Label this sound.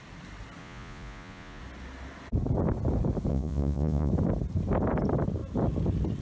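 wind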